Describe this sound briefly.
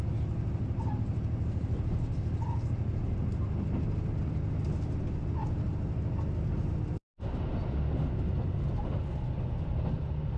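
JR Central KiHa 85 series diesel express train running on the line, heard from on board: a steady low diesel engine drone under rail and wheel noise.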